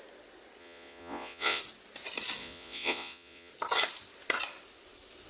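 Machete blade chopping into harvested cassava roots with about five sharp strikes, then a few lighter knocks.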